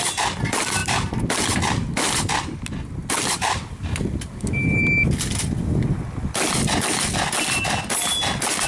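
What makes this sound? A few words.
shotgun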